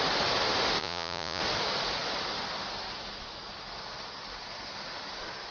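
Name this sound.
ocean waves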